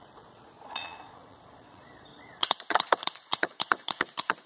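Two Tippmann paintball guns firing in a rapid volley, about five sharp cracks a second, starting about two and a half seconds in, with paintballs smacking a cardboard TV-box target.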